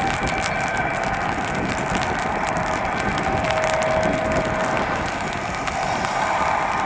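Steady mechanical whine of airport machinery over a noisy hum, with a few held tones and a lower tone that comes in for a couple of seconds midway. It fades out quickly at the very end.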